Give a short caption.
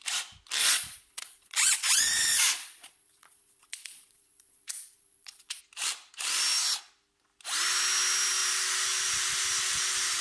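Bosch GSR 18-2-Li Plus 18 V cordless drill driver run with no load: a string of short trigger pulls, each spinning the chuck up briefly and stopping.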